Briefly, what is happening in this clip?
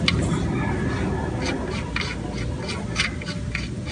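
Light clicks and scrapes of a hand screwing an oil drain plug back into a car's oil pan, over a steady low hum.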